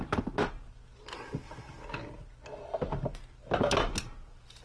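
Light metallic clicks and knocks as a gloved hand handles the hex-turret tailstock. A quick run of clicks at the start, a softer scraping stretch in the middle, and a denser cluster of clatter about four seconds in.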